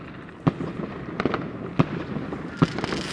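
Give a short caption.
Fireworks going off.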